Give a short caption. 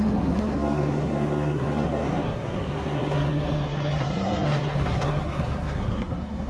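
Diesel engine of a Sterling T93 mixer truck running.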